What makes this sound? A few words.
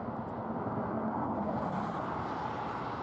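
jet airliner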